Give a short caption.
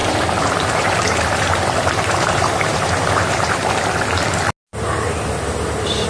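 Thick fish curry bubbling in a wok on the stove, a steady sputter of small pops.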